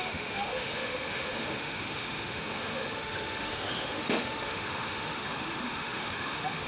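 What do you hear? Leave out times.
A large house fire heard from high above.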